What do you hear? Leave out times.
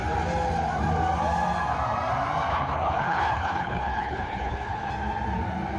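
Stunt car drifting, its tyres squealing in a long, wavering screech over the steady drone of its engine.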